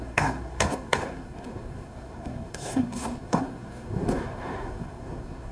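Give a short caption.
Metal spatula scraping and knocking against a wok during stir-frying, in short irregular strokes.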